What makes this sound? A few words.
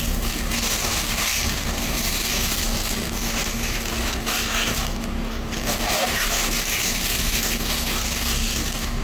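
rustling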